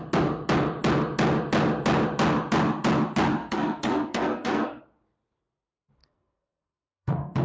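Hammer driving nails into a plywood sofa frame to tack the armrest in place: a fast, even run of blows, about three a second. It stops about four and a half seconds in and starts again near the end.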